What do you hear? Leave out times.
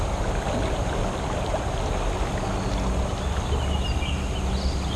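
Creek water flowing steadily and rushing out through a culvert, a continuous rushing noise with a low rumble underneath. A few short high chirps come now and then.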